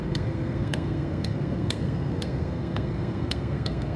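Switches on a street sweeper's control console being flicked up and down one after another for a switch test, giving faint sharp clicks about two a second over a low steady hum.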